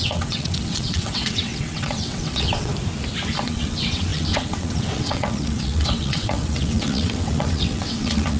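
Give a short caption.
A flock of Eurasian tree sparrows feeding on seed, with many short chirps and quick taps of beaks on plastic scattered throughout, over a low background rumble.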